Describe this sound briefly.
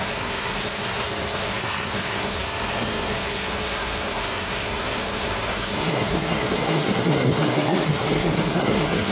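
Steady rain, an even hiss.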